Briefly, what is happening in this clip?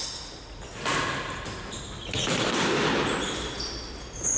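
A few sharp knocks of a real tennis ball struck by rackets and hitting the court walls, echoing in the hall.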